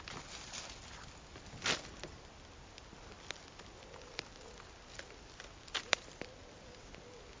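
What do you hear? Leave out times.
A newly lit campfire of dry twigs crackling, with scattered pops and a few louder sharp snaps as sticks are laid on and burn.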